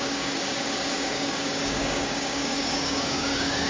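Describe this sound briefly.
Mazak CNC lathe running an insert-drill drilling cycle under flood coolant: a steady machine hum.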